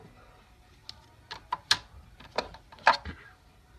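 Rigid plastic card holders clicking and tapping as they are handled, flipped and swapped: a string of short, sharp clicks, the loudest about two and three seconds in.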